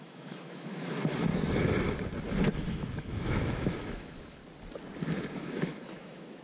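Handling noise on the camera: a gloved hand and clothing rubbing and knocking against it, loudest from about one and a half to four seconds in, with a few sharp clicks, then a few lighter clicks around five and a half seconds in.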